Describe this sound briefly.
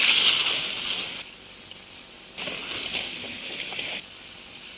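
Steady high chirring of crickets and other insects.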